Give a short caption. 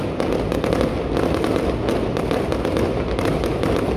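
Aerial fireworks going off in a dense, continuous barrage of crackling and popping bursts.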